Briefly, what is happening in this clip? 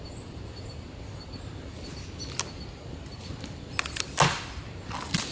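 Dead branches being snapped and broken off a fallen tree for firewood: a dozen or so sharp woody cracks at uneven intervals.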